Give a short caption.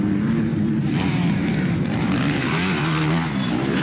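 Several motocross bikes racing past, their engines revving up and down one after another as they ride over a jump.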